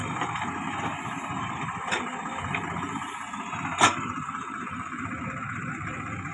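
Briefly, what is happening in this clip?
JCB 3DX backhoe loader's diesel engine running steadily as the backhoe digs and swings.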